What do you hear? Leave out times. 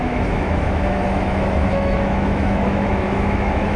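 A passenger train running steadily along the track, heard from inside the carriage.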